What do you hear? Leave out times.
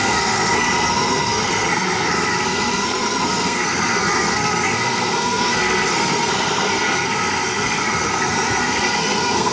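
Handheld gas torch burning with a steady blue flame, a constant rushing hiss, as it heats a seized hydraulic clutch master cylinder to free its stuck piston.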